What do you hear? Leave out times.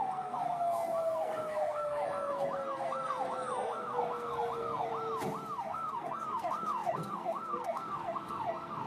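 Several fire engine sirens wailing at once, each rising and falling in slow overlapping sweeps.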